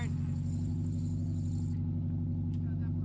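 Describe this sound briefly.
A boat engine running close by.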